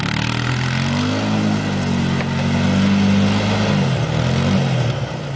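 ATV engine revving as the quad spins and accelerates through snow, its pitch rising, holding, then dropping as the throttle eases off near the end.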